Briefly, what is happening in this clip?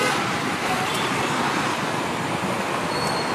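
Steady noise of busy road traffic passing.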